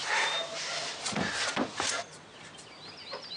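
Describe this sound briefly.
Knocking on the door of a construction-site trailer.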